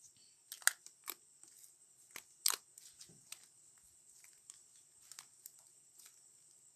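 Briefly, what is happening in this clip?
Sticky homemade slime being kneaded and stretched by hand to mix in colouring, giving irregular small clicks and pops as it pulls apart and presses together.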